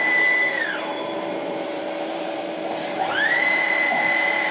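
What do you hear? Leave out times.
CNC lathe running with a steady high whine over a lower machine hum.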